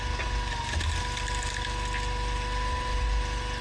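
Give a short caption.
Homemade hydraulic log splitter driven by a Honda GX690 V-twin engine, running steadily with a constant whine, while firewood rounds crack and split under the wedge several times. Each split comes as a sharp crack over the steady engine and pump sound.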